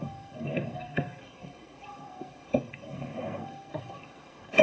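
Metal fork clinking and scraping on a glass plate, a few sharp clinks with the loudest near the end, between close-up chewing and mouth sounds.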